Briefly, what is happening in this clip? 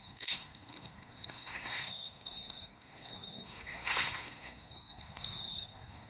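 Dry leaves, twigs and tinder rustling and crumpling as a small fire is fed by hand.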